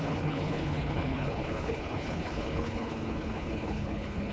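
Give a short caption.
1977 Cologne Stadtbahn light-rail car running, with wheel and track rumble and a steady motor hum.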